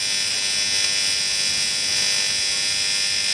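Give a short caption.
High-voltage discharge through magnesium shavings.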